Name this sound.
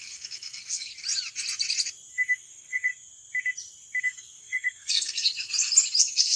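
small birds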